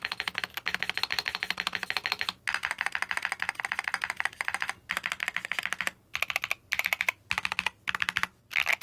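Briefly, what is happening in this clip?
Typing sound test on a Keychron Q5 Max full-size aluminium gasket-mount mechanical keyboard with Gateron Baby Raccoon linear switches, Keychron KSA keycaps, lubed Durock V2 stabilizers and all case foam installed. A fast, continuous run of keystrokes, broken by a few brief pauses.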